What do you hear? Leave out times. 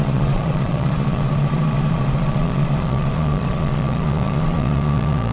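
Triumph Trident 660's inline-three engine running steadily under light throttle while the motorcycle cruises.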